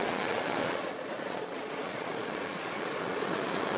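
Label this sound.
passenger train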